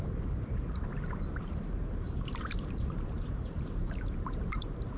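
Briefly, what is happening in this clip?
Small lake waves lapping and splashing against a pebble shore.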